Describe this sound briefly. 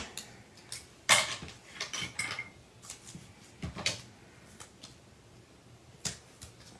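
Craft supplies being handled on a desk: a handful of separate sharp taps and clicks spread out.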